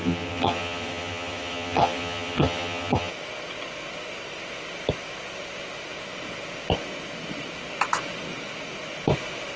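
Apple Pencil tip tapping on an iPad's glass screen: about nine short, sharp clicks at irregular intervals, two in quick succession near the end, over a faint steady hiss.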